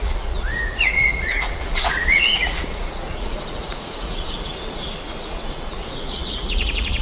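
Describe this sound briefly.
Several woodland songbirds singing over one another.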